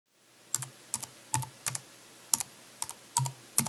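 Keys being typed on a keyboard: about eight separate keystrokes at uneven spacing, each a sharp click with a short low thud, over a faint hiss.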